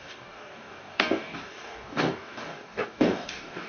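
Handling noise: a few soft, short knocks and clicks, roughly a second apart, that grow closer together near the end, with quiet in between.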